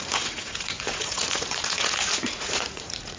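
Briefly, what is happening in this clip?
A mailing envelope crinkling as fingers pick and pull at its edge to open it by hand: a dense run of irregular small crackles.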